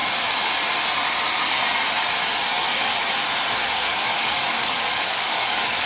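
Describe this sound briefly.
Handheld hair dryer running steadily, an even airy hiss with little low end, blowing on a freshly applied coat of water-based leather dye to dry it.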